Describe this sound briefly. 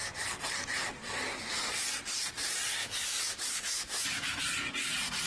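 Sandpaper, 120 grit, rubbed by hand in quick strokes along the edge of a cherry bow rocker to ease the edge over.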